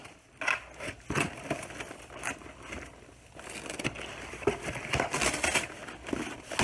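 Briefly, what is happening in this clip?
Cardboard doll box and its packing tape being torn open by hand: irregular ripping, scraping and crackling.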